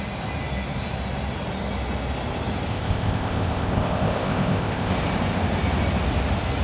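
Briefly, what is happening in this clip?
Freight train of autorack cars rolling past.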